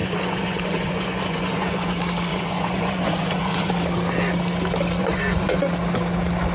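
Wooden sticks of a makeshift ladder knocking and clattering as they are handled down in a dirt pit: a few sharp knocks about four and a half to five and a half seconds in, over a steady low hum.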